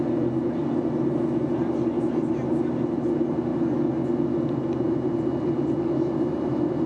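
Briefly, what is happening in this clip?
Cabin noise of a Boeing 737-800 in flight, heard from a window seat: a steady, loud rush of jet engines and airflow with a constant low hum.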